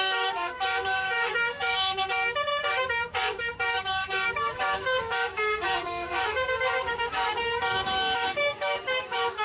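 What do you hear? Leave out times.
Indonesian bus 'telolet' multi-tone horns playing rapid stepped tunes almost without pause.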